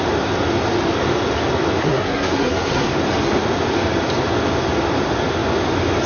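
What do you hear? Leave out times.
Steady roar of a glassblowing hot shop's gas-fired furnace and glory hole, with a low hum underneath.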